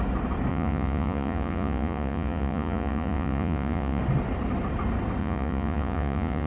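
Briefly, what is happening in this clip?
Elegoo UV resin curing station running through its cure cycle: a faint, steady low hum from its turntable motor.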